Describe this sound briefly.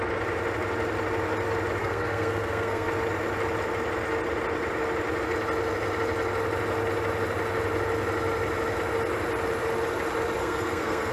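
Metal lathe running steadily with a constant hum while a carbide insert takes a turning cut along the spinning metal workpiece.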